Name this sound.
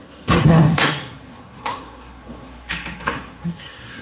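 water pouring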